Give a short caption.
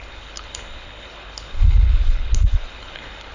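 Computer mouse clicking lightly, with dull low thumps near the microphone in two clusters.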